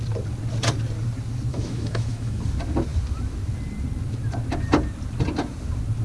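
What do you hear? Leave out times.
Steady low rumble of a fishing boat's motor running, with scattered sharp clicks and knocks.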